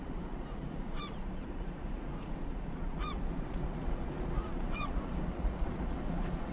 Binckhorst, Laak, The Netherlands - Seagull
a seagull flying, recorded with sennheiser ME-66 and computer
13 March 2012